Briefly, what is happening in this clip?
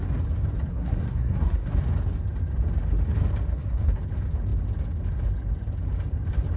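Vehicle driving on a gravel road, heard from inside the cab: a steady low rumble of engine and tyres on gravel, with scattered small ticks.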